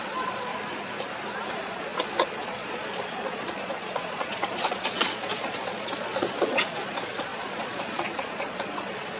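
A steady, high-pitched insect chorus pulsing rapidly and evenly, several pulses a second, with a few brief faint squeaks over it.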